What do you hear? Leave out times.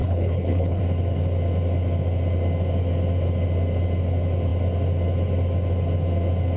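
Cat Challenger MT765C track tractor running steadily under load, heard from inside its cab as a loud, even low drone with a faint steady whine above it.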